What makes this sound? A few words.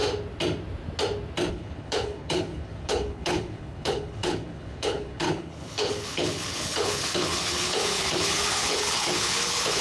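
compressor engine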